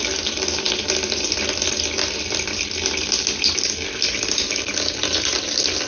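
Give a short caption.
Thin stream of water squeezed through a Sawyer Mini filter, splashing steadily into an empty plastic tub.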